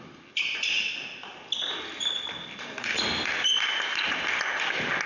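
Table tennis rally: the celluloid ball clicking off the bats and the table in quick succession, the hits coming thick from about halfway through. Short high squeaks of the players' shoes on the hall floor come in between.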